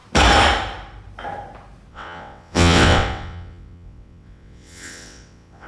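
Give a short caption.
A loaded barbell with bumper plates dropped onto a wooden lifting platform again and again.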